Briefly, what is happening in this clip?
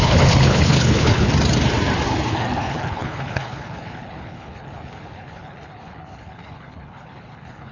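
Pair of English Electric Class 20 diesel locomotives running through at speed.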